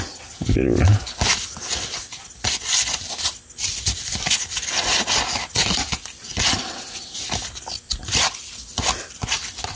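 Baseball cards being flipped through by hand, one after another: a string of quiet papery flicks and slides of card stock against card stock.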